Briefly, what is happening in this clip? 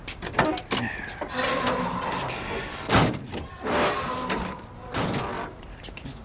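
The metal rear cargo door of a box delivery truck being unlatched and swung open, with a run of clunks, rattles and knocks.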